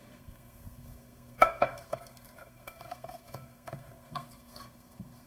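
A stainless-steel skillet clinking and scraping against a ceramic serving platter as pad thai noodles are slid out of it. Two sharp clinks about one and a half seconds in are the loudest, followed by lighter taps and scrapes.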